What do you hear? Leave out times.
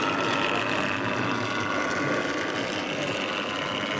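A 009-gauge model locomotive running along the track, its small electric motor giving a steady high whine.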